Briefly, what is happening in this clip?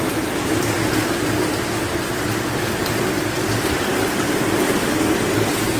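Heavy rain falling steadily on paving and garden plants.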